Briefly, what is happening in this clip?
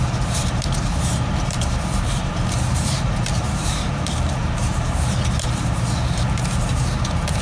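Magic: The Gathering trading cards being flipped through by hand and dropped onto a pile, with a few sharp snaps and clicks of card stock over a steady low hum.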